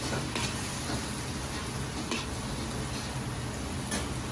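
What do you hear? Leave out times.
Sliced pork belly sizzling and hissing in a large iron wok, over a steady low rumble.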